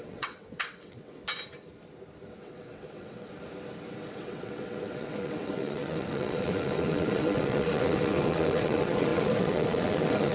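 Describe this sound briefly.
Hand-hammer blows on a steel frying-pan blank held in tongs.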